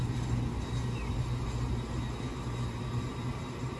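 Taiwan Railways EMU3000 electric multiple unit starting to pull away from the platform, with a steady low hum and a faint, thin high whine over it.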